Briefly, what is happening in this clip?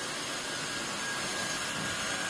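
Vacuum cleaner running steadily.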